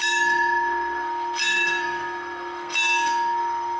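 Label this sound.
level crossing bell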